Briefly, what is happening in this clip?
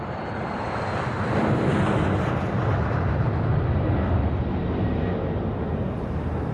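A jet aircraft passing overhead.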